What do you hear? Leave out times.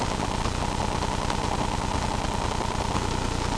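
A steady, even mechanical hum with faint constant tones, unchanging throughout.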